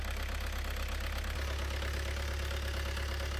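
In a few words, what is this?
diesel engine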